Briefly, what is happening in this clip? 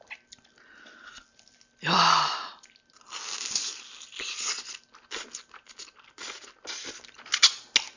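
Close-miked crunching and chewing of crispy fried snacks coated in melted cheese, in irregular bites and chews.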